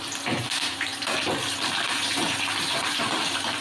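Curry leaves, garlic and dal sizzling in hot sesame oil in a kadai, a steady hiss with scattered sharp pops and crackles as the freshly added leaves splutter in the oil.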